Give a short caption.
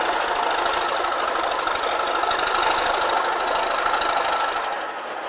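Class 37 diesel locomotive, with its English Electric V12 engine, running under power as it hauls a freight train past.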